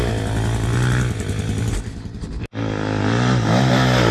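Dirt bike engine revving, its pitch rising and falling, with a sudden brief dropout about two-thirds of the way through.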